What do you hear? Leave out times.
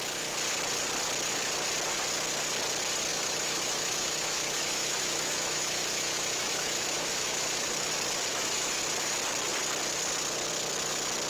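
Outrigger boat's engine running steadily under way, loud and unchanging, with a steady hiss over it.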